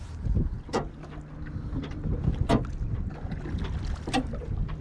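Wind buffeting the microphone over a steady low rumble aboard a small aluminium fishing boat, with a few sharp clicks and knocks of gear being handled in the boat.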